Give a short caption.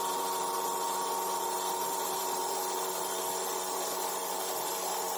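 An electric power tool running steadily with a whining motor and a hissing grind.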